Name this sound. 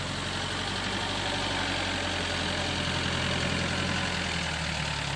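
car engine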